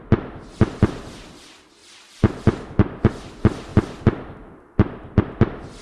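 Fireworks bursting: a quick series of about a dozen sharp bangs, each fading off quickly. They come thickest in the middle, with a few more spaced out near the end.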